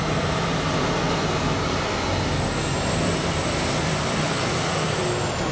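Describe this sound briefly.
Giant BelAZ mining dump truck driving past.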